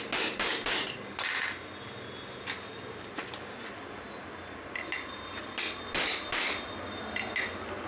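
A steel spanner knocking down around a moped front-fork tube to drive the oil seal into the outer tube, each blow a sharp metallic knock. A quick run of about five knocks opens, then more knocks follow in small groups further on.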